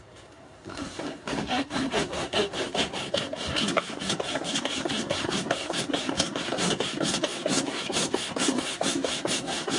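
Hand hacksaw cutting into the rubbery polymer housing and body of a 9 kV lightning arrester, in rapid, even back-and-forth strokes that start about half a second in.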